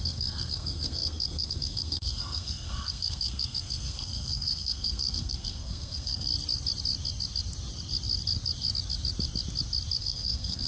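Crickets chirping in a steady, rapidly pulsed high-pitched trill, weakening briefly about four seconds in before carrying on.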